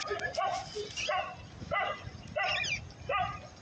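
A dog barking over and over, one short bark about every two-thirds of a second, with a few sharp clicks in the first half-second.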